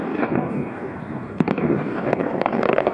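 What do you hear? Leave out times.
Aerial fireworks bursting in a steady run.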